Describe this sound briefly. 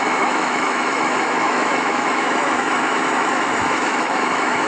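Heavy machine's engine running steadily, with a crowd's voices underneath.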